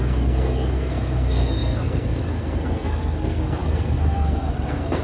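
Low rumble of a motor scooter riding slowly along a busy street, with the chatter of people walking by.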